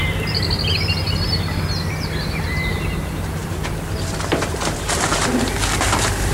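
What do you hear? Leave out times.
Songbirds chirping, with a short trill, faint over a steady low hum.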